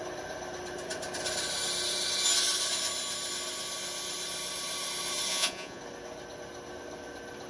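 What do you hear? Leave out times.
Small power tool running with a steady whine while cutting a length of brass tube.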